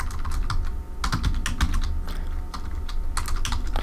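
Typing on a computer keyboard: a quick, irregular run of keystrokes as a line of code is entered, over a steady low hum.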